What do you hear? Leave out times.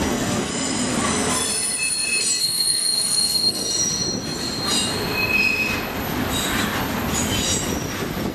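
A BNSF double-stack intermodal freight train's well cars rolling past with a steady rumble and clatter.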